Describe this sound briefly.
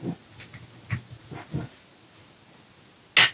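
Small handling sounds of watercolour painting.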